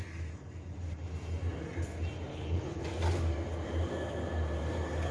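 Wind buffeting the phone's microphone: a low, uneven rumble that swells and dips, over faint town background noise.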